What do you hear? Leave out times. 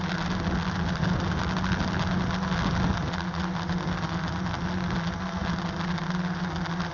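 Walkera QR X350 quadcopter's motors and propellers running steadily while it holds a GPS hover in place, heard up close through its own onboard camera: a loud, even buzz over a low hum that wavers slightly in pitch.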